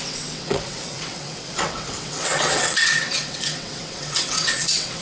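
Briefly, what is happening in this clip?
Plastic measuring cups and other kitchen utensils being handled at a counter: scattered light clicks and knocks.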